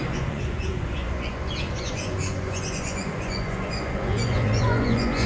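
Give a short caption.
Small birds chirping in short, high, scattered notes, over a low steady rumble.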